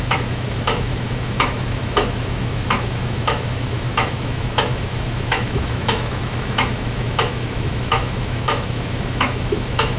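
Steady, evenly paced ticking, about three ticks every two seconds, over a low steady hum.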